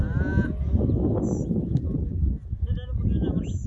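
Maasai men singing as a group: a chorus of deep, rhythmic guttural grunts from the throat, with higher voices calling over it now and then.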